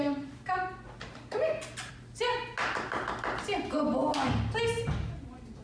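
Short one- and two-word commands called to a dog in a woman's voice, with a quick run of hand taps about three seconds in.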